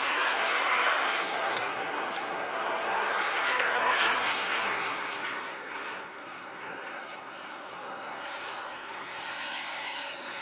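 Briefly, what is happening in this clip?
The JetCat P100-RX model jet turbine on a radio-controlled Swift S-1 glider, heard as a jet whine and hiss from the passing model.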